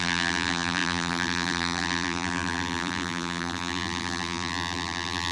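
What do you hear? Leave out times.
Sonalika DI-50 RX tractor's diesel engine running steadily under load while its rear-mounted rotavator tills the soil.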